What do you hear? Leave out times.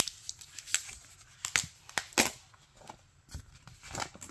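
Paper wrapper being pulled and torn off a new folding phone.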